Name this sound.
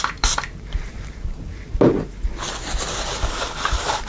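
cloth rubbing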